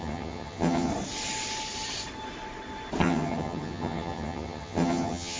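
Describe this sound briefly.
Airbus A320 hydraulic system working the flaps as they extend.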